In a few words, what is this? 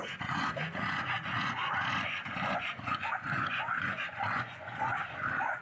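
dog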